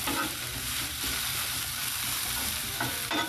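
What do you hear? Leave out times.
Sliced onions sizzling steadily on a hot steel griddle.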